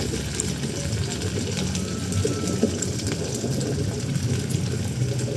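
Cassava pieces frying in garlic oil in a wok, a steady low sizzle with a few faint ticks.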